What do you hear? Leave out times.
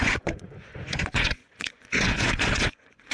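Snow scraping and crackling against the housing of a GoPro Hero 3+ action camera, in uneven bursts broken by several short near-silent gaps.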